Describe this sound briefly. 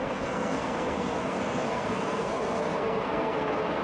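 Electric regional train with double-deck coaches rolling through the station: a steady running noise with a held hum.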